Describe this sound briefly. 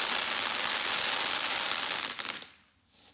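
KeyStone Fireworks Mega Monster Grand Finale fountain firework spewing sparks.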